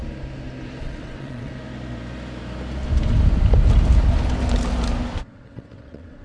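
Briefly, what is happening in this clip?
Mercedes-Maybach G 650 Landaulet's twin-turbo V12 engine pulling at low speed off road, its pitch rising and falling with the throttle.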